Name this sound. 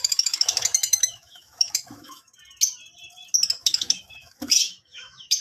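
lovebird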